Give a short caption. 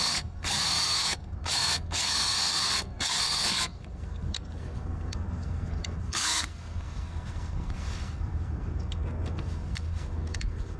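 DeWalt cordless drill boring a hole into a sailboat mast for a threaded screw, run in many short trigger bursts of motor whine, about twenty of them.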